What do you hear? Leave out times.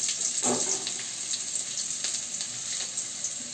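Sliced onion sizzling in hot oil in an aluminium kadai.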